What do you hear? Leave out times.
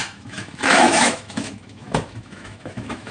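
Cardboard box being ripped open by hand.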